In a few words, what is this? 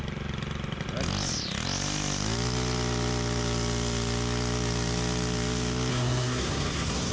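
string trimmer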